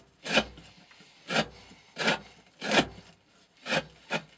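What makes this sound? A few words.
knife carving wood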